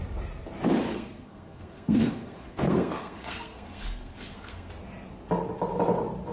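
Plastic knocks and clunks from handling a Samsung SF350 monitor and fitting its stand neck into the mount on the back. There are several separate thumps, the loudest about two seconds in, then a short run of clicks near the end.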